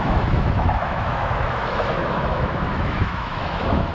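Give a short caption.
Motorway traffic on a high road bridge.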